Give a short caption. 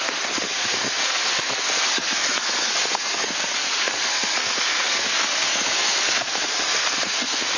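Waterfall: water pouring and splashing over a rock face as a steady, dense hiss.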